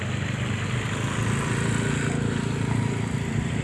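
A motor vehicle's engine running as it passes, with a rush of noise that swells to a peak about two seconds in and then eases.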